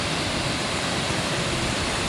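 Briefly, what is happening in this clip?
River rapids rushing steadily over rocks.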